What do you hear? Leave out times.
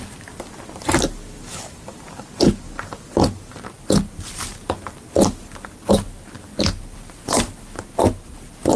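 Fingers pressing into and pulling out of a glossy slime, each press giving a short sharp wet pop.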